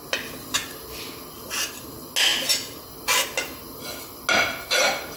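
A metal spoon scraping and clinking against a plate and pot while chopped walnuts are pushed off the plate into the pot: irregular clinks and scrapes, the loudest about two and four seconds in.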